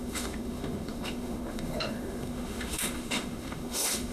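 Eating noises: chewing and slurping of ramen noodles and bites of a lavash wrap, with a sharp click about three seconds in and a short noisy burst near the end, over a steady low hum.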